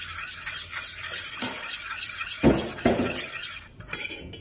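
A metal spoon stirring and scraping a thick coffee and cacao mixture around a stainless steel pot, with two louder clanks of spoon on pot about three seconds in. The stirring dies down to a few light clicks near the end.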